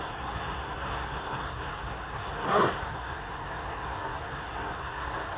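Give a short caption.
Small quadcopter hovering overhead.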